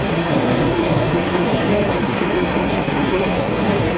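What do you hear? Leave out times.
Heavy vertical lathe running: a steady, loud mechanical rumble that does not let up, with a thin steady high whine above it.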